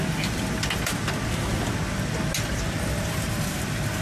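Steady low hum of a Boeing 787-9 airliner cabin, with a few sharp clicks, the loudest about a second in.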